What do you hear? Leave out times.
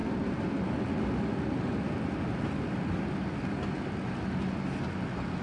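Boeing 787 cabin noise during the landing rollout: a steady, loud rumble of the engines, air and wheels on the runway.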